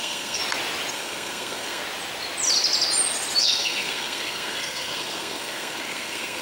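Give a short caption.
Songbirds singing in woodland.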